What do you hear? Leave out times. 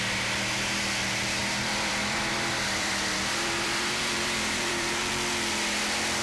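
Multi-engine modified pulling tractor running at full throttle while it drags a weight-transfer sled.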